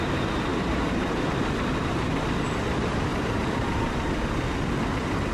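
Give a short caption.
Alstom Citadis 302 tram passing close by.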